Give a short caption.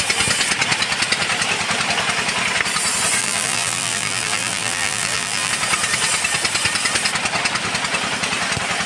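Petrol chainsaw engine mounted in a sawmill rig, running steadily under load as its chain rips lengthwise through a mahogany beam.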